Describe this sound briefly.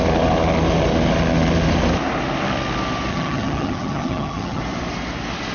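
AW169 twin-engine helicopter hovering low and settling onto the ground, its rotors and turbines making a steady, deep drone.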